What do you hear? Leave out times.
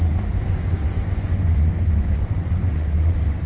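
Volvo B8RLE bus's six-cylinder diesel engine and drivetrain heard from inside the cabin on the move.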